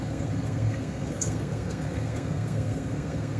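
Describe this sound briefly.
Batter-coated bread pakora deep-frying in hot oil: a steady sizzle with scattered small crackles and pops, over a low steady hum.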